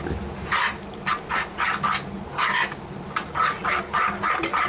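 Metal spoon scraping and clinking against a small steel saucepan while stirring a thick, oily spice paste, in short uneven strokes a few times a second.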